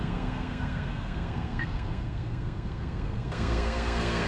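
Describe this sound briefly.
Street traffic, with cars and motorbikes driving past and a steady engine hum.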